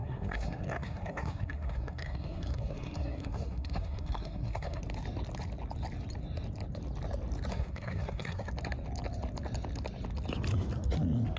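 A dog chewing and crunching at a raw chicken carcass: many small crunches and clicks of teeth on bone and flesh. A few louder low sounds come about a second before the end.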